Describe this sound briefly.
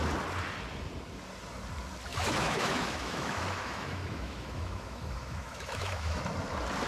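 Small waves washing in over a shallow pebble beach.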